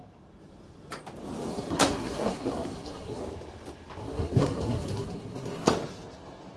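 Push-button automatic sliding doors in a passenger train opening and closing, with a rushing sound and three sharp knocks, about two, four and a half and six seconds in, the first the loudest.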